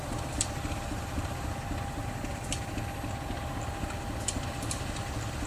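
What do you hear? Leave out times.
Diesel-electric locomotive idling: a steady low rumble with a thin, steady whine above it and a few faint clicks.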